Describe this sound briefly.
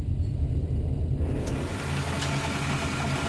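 A vehicle engine running under load, its rumble swelling and easing.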